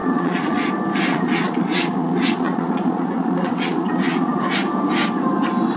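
Silicone pastry brush swishing over rolled-out dough as melted butter is brushed on: faint, irregular strokes, about one or two a second.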